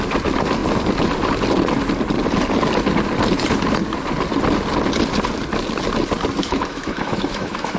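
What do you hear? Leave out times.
Mountain bike being ridden over a rough trail.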